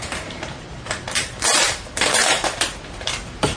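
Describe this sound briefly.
Plastic packaging and paper photo prints being handled.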